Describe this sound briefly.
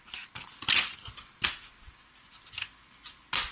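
Plastic DVD case and disc being handled.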